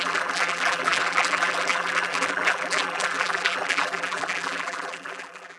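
Audience applauding at the end of a lecture, a dense patter of many hands clapping that fades and cuts off near the end.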